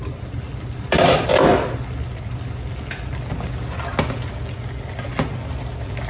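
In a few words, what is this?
cookware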